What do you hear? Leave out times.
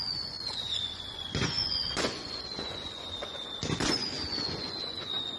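Aerial fireworks shells going off.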